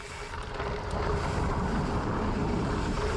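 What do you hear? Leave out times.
Wind rushing over the helmet or handlebar camera microphone, with the mountain bike's tyres rumbling over a dirt trail as it rolls along.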